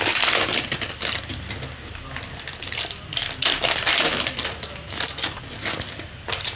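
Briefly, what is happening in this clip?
Trading card pack wrappers crinkling and tearing as packs are ripped open and the cards handled, in irregular rustling spurts with short quieter gaps.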